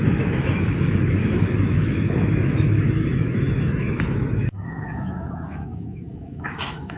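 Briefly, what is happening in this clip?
Bird chirping over a steady low rumble of background noise: a string of short, high, falling chirps, often several in quick succession.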